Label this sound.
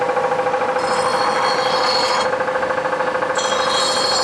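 spray gun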